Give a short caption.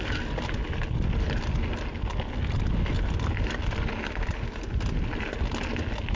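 Mountain bike riding along a dirt singletrack: a steady rumble of tyres on dirt and leaves with the bike rattling, and wind buffeting the microphone.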